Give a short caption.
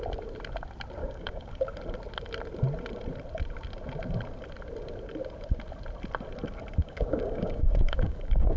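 Underwater sound picked up by a submerged camera over a shallow coral reef: muffled gurgling water with a steady hiss and scattered sharp clicks.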